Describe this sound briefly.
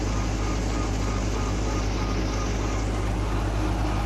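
Fiat 480 tractor's three-cylinder diesel engine running steadily under load, driving a wheat thresher, with the thresher's own machinery hum.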